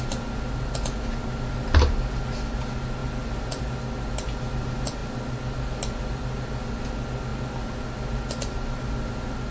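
Computer mouse clicking about ten times at irregular intervals, with one louder knock about one and a half seconds in, over a faint steady electrical hum.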